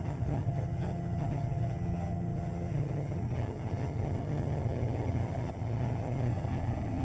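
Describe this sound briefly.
Racing car's engine heard onboard, an open-cockpit car under way with its pitch rising and falling gently over wind rush.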